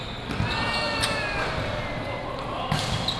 埔里綜合球場, Puli Township, Nantou County - Basketball game
Basketball game, the basketball court